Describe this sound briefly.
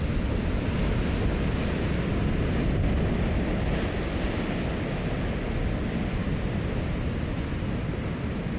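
Rough sea surf breaking and churning against a rocky shore, a steady rushing noise with wind buffeting the microphone.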